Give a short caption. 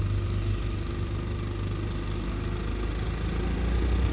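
Rental go-kart engine running under throttle, heard from on board the kart, its note rising and falling through the lap.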